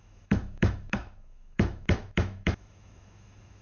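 Seven sharp knocks, three and then after a short pause four more, about three a second.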